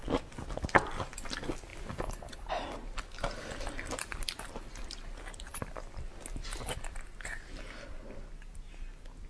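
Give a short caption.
A woman chewing spicy beef bone marrow, close-miked, with a continuous run of wet mouth smacks and sharp clicks.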